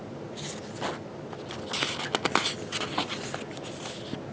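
Paper rustling and sliding as a postcard and glossy photobook pages are handled and turned, with scattered light clicks and taps.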